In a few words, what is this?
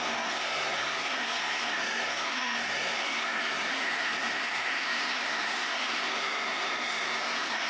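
hair clippers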